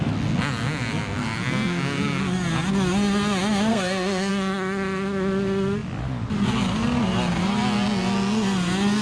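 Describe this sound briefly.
Motocross dirt bike engines running hard around the track, a buzzing engine note held at a high, fairly steady pitch that wavers slightly.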